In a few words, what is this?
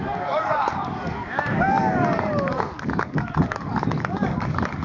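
shouting voices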